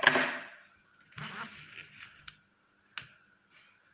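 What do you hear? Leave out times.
Close handling noise on the microphone.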